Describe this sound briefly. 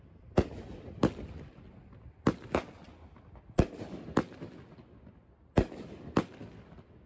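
Consumer firework cake firing a string of aerial shells.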